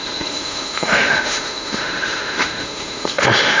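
Crickets calling at night: a steady, rapidly pulsing high trill, with patches of even higher buzzing that come and go. A few soft knocks sound under it.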